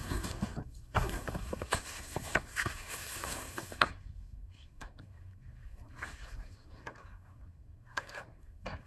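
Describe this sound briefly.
Paper rustling as a folded VHS paper insert is opened and flipped through.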